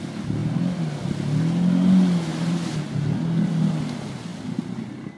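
ATV engine revving hard as the quad churns through deep mud and water, its pitch wavering up to a peak about one and a half seconds in and back down, over the hiss and splatter of thrown mud. The sound cuts off suddenly near the end.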